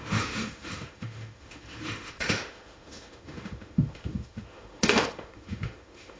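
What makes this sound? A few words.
wheel rim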